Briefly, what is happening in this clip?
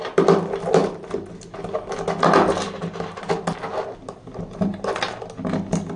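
Plastic clicks and knocks as LEGO Technic parts and a Power Functions connector are handled and plugged onto the battery box.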